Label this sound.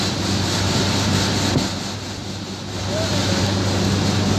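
vehicle interior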